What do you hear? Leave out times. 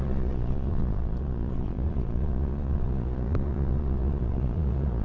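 Steady road and engine noise inside a moving car's cabin, low and continuous.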